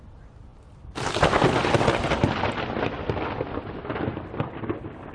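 Thunder from a close lightning strike: a sudden sharp crack about a second in, then a crackling rumble that slowly fades and grows duller.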